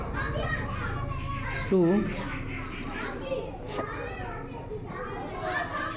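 Children's voices chattering and calling in the background throughout, while a man's voice dictates two single words, one at the start and one about one and a half seconds in.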